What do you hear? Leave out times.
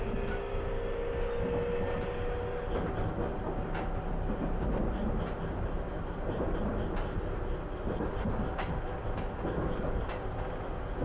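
JR Kyushu 811 series electric train running, heard from inside the car: a steady rumble of wheels on the rails with scattered clacks over rail joints.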